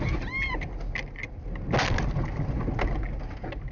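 Vehicle collision: a loud crashing bang about two seconds in, over a heavy low rumble, with a short squeal that rises and falls about half a second in.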